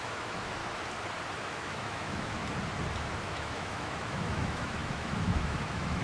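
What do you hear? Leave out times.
Steady rain falling, an even hiss throughout.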